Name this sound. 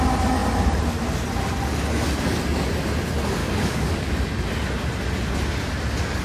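freight train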